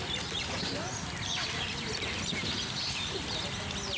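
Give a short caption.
Outdoor ambience: many short, high bird chirps and calls scattered through, with light knocks over a steady background hiss.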